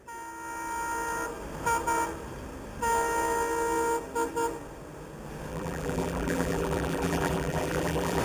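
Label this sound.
train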